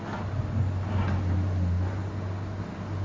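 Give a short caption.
Komatsu PC200 hydraulic excavator's diesel engine running with a steady low hum, with a few short knocks from the machine.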